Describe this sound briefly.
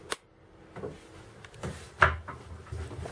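Scattered light clicks and knocks in a small room.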